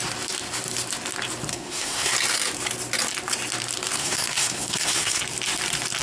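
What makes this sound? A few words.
aluminium foil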